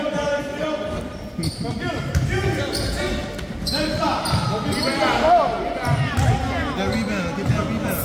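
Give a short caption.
Youth basketball game in a gym: a basketball being dribbled and bounced on the hardwood floor, with players and coaches shouting, all echoing in the hall.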